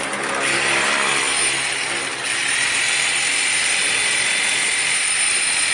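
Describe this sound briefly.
Electric hand polisher (grinder-type polishing machine) with a wool buffing bonnet running at speed against a flat surface: a steady motor whine with the hiss of the spinning pad.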